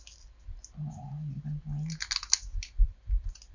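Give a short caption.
Foil wrapper of a Pokemon trading-card booster pack crinkling and rustling in the hands in short, sharp bursts, with light knocks of the pack being handled.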